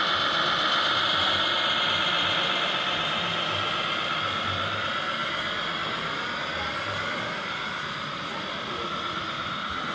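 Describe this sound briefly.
Radio-controlled scale model trucks' small electric drive motors whining steadily at a high pitch, several tones wavering slowly up and down.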